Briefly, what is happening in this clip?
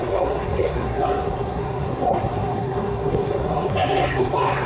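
Distant shouts and calls of footballers on an outdoor pitch.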